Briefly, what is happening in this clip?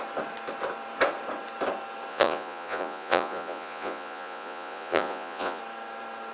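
Irregular sharp clicks and taps of small metal parts and screws as a 3D printer's filament feeder, a stepper-motor extruder, is fitted and screwed onto the printer's back.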